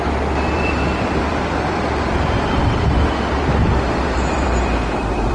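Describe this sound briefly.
Steady low rumble and noise of an EP2D electric multiple unit approaching along the track.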